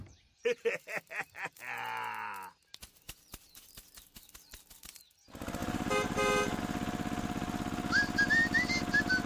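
A string of clicks and knocks with a short springy sound, then a run of sharp ticks; about five and a half seconds in, a tractor engine starts running steadily, pulsing, and a short whistled tune plays over it near the end.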